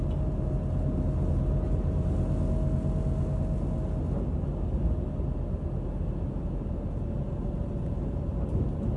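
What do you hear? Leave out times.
Cabin noise inside a Scania Citywide LFA articulated city bus on the move.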